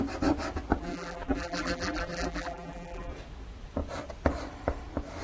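White soft pastel stick scratching over paper in quick short strokes. About halfway through it slows to a few separate taps and scrapes.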